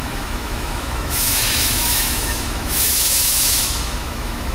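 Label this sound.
hiss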